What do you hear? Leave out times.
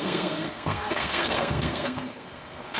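Rustling of bedding and a plastic sheet, in several separate bursts, as a man lying on a bed is handled.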